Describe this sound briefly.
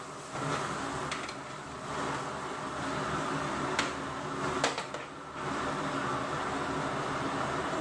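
Metal ladles stirring chunks of beef in an aluminium wok.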